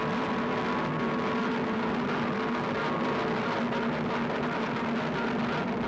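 Experimental psychedelic recording: a dense, steady drone of several held tones under a thick wash of noise, with no beat.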